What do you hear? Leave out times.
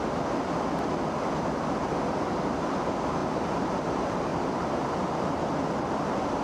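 Steady aircraft noise in flight: an even roar of engines and rushing air.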